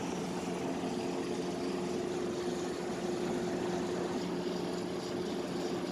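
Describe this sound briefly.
Helicopter hovering overhead, its rotor and engine running loud and steady with a constant hum.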